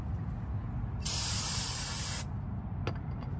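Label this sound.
aerosol spray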